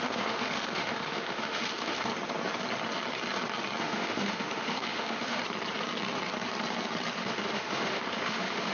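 Burning firework ladder crackling and hissing steadily, a dense mass of small pops with a few sharper cracks.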